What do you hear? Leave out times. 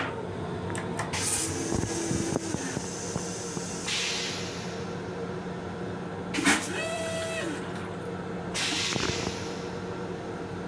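Metro-North M7 railcar toilet.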